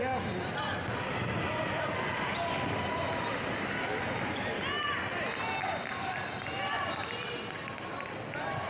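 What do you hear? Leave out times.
Basketball dribbling and bouncing on a hardwood court, with short sneaker squeaks and a hubbub of players' and spectators' voices echoing in a large hall.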